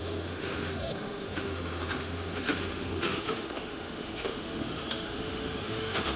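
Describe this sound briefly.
Diesel engines of a Volvo crawler excavator and a Tata dump truck running steadily, with a few sharp knocks and clatters as ore is dumped from the excavator's bucket into the truck's steel bed.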